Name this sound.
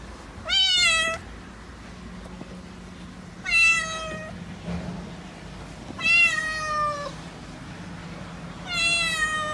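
cat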